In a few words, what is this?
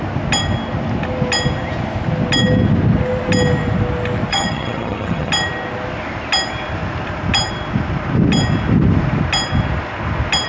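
crossing bell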